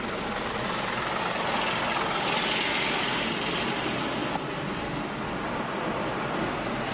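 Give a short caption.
Flatbed car-carrier truck backing up with its engine running.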